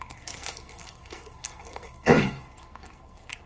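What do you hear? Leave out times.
Close-miked eating of ice cream: scattered small clicks and smacks of biting and chewing a wafer ice-cream cone and of a plastic spoon in a cup.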